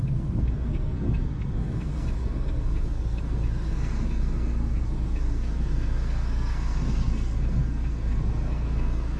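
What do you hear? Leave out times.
Low, steady road and engine rumble heard inside a car's cabin while driving on wet streets.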